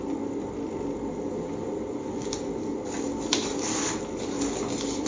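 Pages of a paper instruction booklet rustling as they are handled and turned, a few short rustles in the second half.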